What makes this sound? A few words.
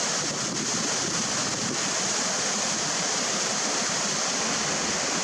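waterfall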